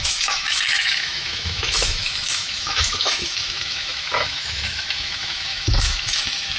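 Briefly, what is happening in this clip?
Potatoes, bacon and onions frying in a pan with a steady sizzle. Scattered clicks and knocks of handling run through it.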